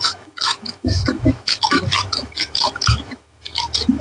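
Close-miked chewing of a person eating a mouthful of rice and curry by hand, heard as quick, irregular clicks, with a short pause about three seconds in.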